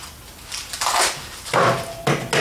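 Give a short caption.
Metal tools and parts being handled at a workbench: irregular clinks, knocks and rattles, loudest in a few clusters and quieter in between, with no power tool running.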